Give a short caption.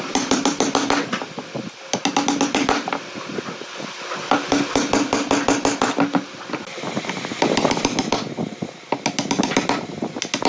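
Wooden mallet striking a steel chisel, chopping a mortise in a hardwood beam.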